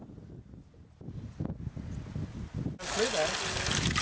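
Low wind rumble on the microphone. About three seconds in it gives way to water running and splashing in a stone Inca fountain channel, with a man's voice over it.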